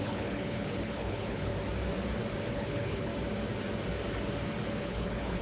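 Whirlpool hydrotherapy bathtub running with its jets on: a steady rush of churning, bubbling water with a constant motor hum.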